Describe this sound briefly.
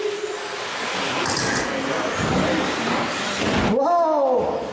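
2WD electric RC buggies racing on an indoor track: a steady whirring hiss of motors and tyres.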